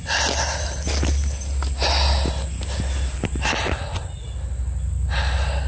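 A man breathing hard in long, heavy breaths after exertion, with footsteps and the occasional snap of twigs and dead branches as he pushes through fallen brush.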